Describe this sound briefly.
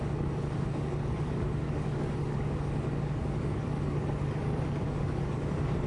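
Semi-truck engine and road noise droning steadily inside the cab at highway speed, with a constant low hum.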